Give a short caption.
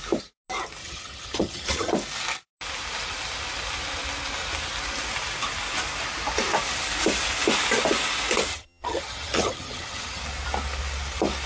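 Cauliflower curry sizzling in a steel kadhai over a wood fire.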